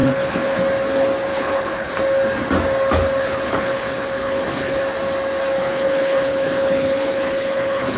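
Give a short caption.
Vacuum cleaner motor running steadily, a constant whine over a rushing air noise.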